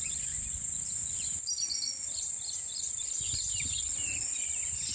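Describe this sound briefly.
Insects trilling in a steady, high-pitched drone, with scattered bird chirps and a few faint clicks.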